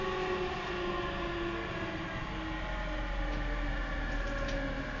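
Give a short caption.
Tokyu 5000 series train's Hitachi IGBT VVVF inverter and traction motors whining, several tones falling in pitch together as the train slows under braking. The motor whine is the loud, shrill type, over a steady low running rumble.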